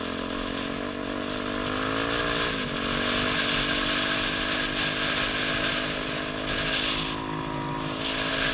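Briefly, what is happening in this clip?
Dirt bike engine running under way, its note dipping and climbing several times with the throttle, over a steady rush of wind on a helmet-mounted microphone.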